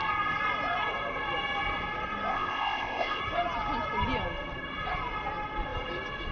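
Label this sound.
drone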